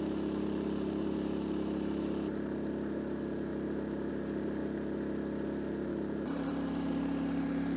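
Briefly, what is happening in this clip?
Pulsar GX400BN dual fuel inverter generator running on gasoline, a steady engine drone.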